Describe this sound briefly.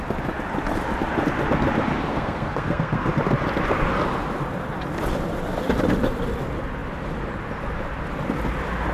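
Longboard wheels rolling over asphalt and paving, a steady rumble with scattered short clicks. Cars pass on the road alongside in slow swells.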